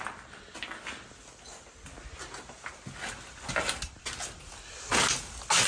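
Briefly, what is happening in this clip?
Footsteps crunching and scraping over broken plaster, glass and debris on the floor: a few scattered crunches.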